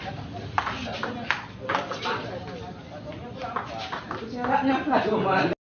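Table tennis rally: the ball clicking off the paddles and bouncing on the table in a quick, irregular run of sharp knocks, with people talking in the background, the voices louder near the end.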